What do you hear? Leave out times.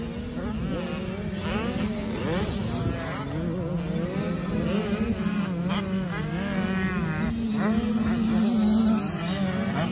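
Several small supermini-class motocross bikes racing round a dirt track, their engines revving up and down through the gears and overlapping with one another.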